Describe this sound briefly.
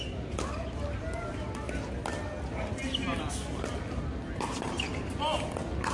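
Sharp pops of pickleball paddles striking the hard plastic ball, with ball bounces, coming at irregular intervals over indistinct voices of players.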